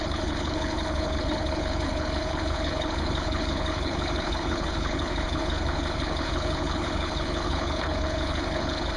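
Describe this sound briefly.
Forklift engine idling steadily, with an even low pulsing and no revving.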